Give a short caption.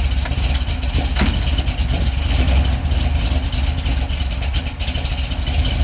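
1976 Corvette Stingray's 355 small-block Chevy V8 with a roller cam, loud.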